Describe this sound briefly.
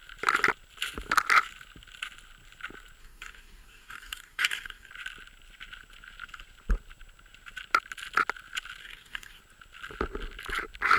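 Handling noise from a handheld camera being carried.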